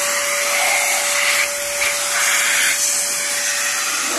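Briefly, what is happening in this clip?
Big Boi car dryer, an electric blower, running loud: a steady whine over a rush of air as it blows water off a washed car.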